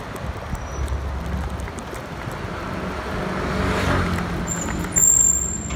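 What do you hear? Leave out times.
City street traffic.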